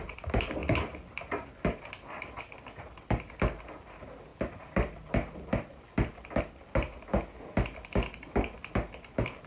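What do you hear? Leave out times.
Boxing gloves punching a floor-to-ceiling ball.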